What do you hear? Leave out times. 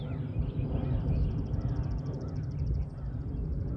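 Electric 450-size RC helicopter's main rotor winding down after landing, a low steady whir.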